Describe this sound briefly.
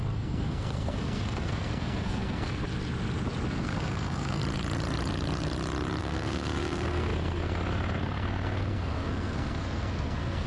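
Motorcycle engine running steadily at riding speed, with wind rushing over the microphone; the engine note rises a couple of times as the throttle opens.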